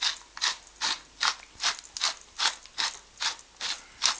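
Pepper mill being twisted to grind black peppercorns, a steady ratcheting grind about two and a half strokes a second.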